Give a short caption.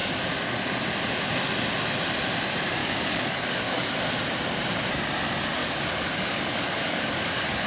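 Small waterfall pouring over a wide rock ledge into a shallow pool: a steady rushing of falling water.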